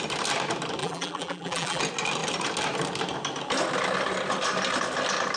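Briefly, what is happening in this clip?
Cast-iron gearing of antique hand-operated washing machines clattering as the machines are worked, a dense run of rattling gear-tooth clicks.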